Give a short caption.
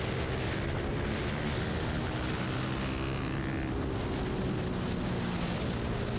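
Ohvale 110M minibike's small single-cylinder four-stroke engine at race pace.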